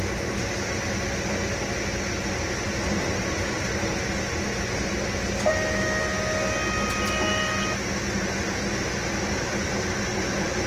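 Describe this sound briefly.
Cab of an E652 electric locomotive at speed: steady running noise of the traction equipment and the wheels on the rails.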